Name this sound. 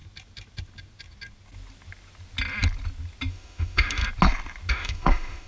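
tree roots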